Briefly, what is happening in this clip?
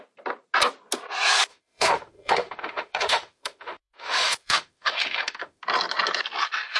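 Small magnetic balls clicking and snapping against each other in sharp, irregular clicks. A plastic card scraping and rattling through rows of the balls as it splits them.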